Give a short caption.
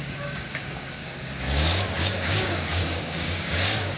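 Ford Bronco engine revving up and dropping back again and again as the truck churns through mud and tall grass.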